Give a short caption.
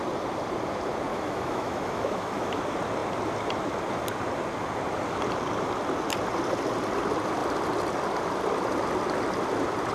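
Shallow mountain stream running over stones and pebbles, a steady even rush of water, with a few sharp clicks scattered through it.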